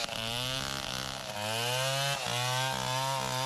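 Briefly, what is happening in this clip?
Two-stroke chainsaw running at high revs, its pitch wavering as the chain works under load.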